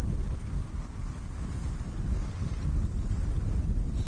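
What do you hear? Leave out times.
Wind buffeting the microphone as a steady low rumble, with a few faint ticks.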